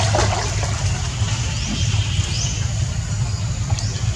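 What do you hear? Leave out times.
Outdoor ambience.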